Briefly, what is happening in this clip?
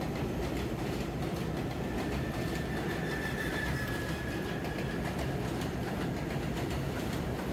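R68 subway train running on the tracks, wheels clattering over rail joints.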